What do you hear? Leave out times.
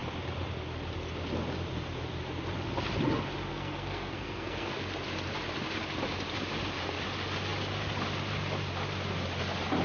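Skoda Kodiaq Scout SUV crawling off-road through wet mud: its engine running at low revs over a steady hiss and slosh of tyres in the mud.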